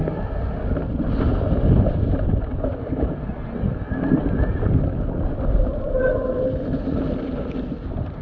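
Electric mountain bike ridden along a wet, muddy, leaf-covered trail: knobbly tyres rolling through mud and leaves with the bike rattling over the bumps, and wind rushing over the camera microphone.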